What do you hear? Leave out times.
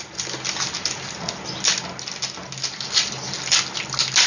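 Hands handling plastic packaging: the clear plastic wrap around a row of air-dry clay packs crinkles while small plastic slime tubs are picked up and set down.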